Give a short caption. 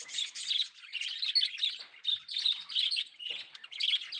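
A flock of budgerigars chattering and chirping all at once, a continuous dense warble of many birds.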